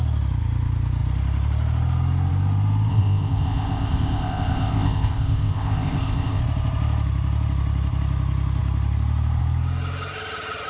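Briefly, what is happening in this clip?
BSA Rocket 3's 740 cc overhead-valve three-cylinder engine running as the motorcycle is ridden, its pitch rising and falling with the throttle.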